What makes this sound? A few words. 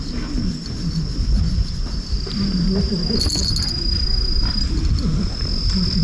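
insect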